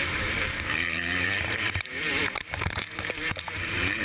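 KTM 250SX two-stroke motocross engine revving up and down as the rider races over the dirt track, with a constant rush of wind on the microphone and sharp knocks from the bike on the bumps.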